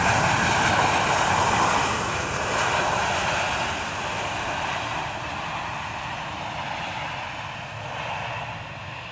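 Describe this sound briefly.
Boeing 757-200 twin jet on final approach, its engine whine wavering up and down.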